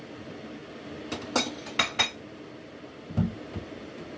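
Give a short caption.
Kitchen clatter of dishes and utensils being handled at a sink.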